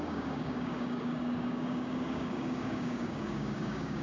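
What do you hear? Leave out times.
A fire department ladder truck's diesel engine approaching, with tyres on wet pavement.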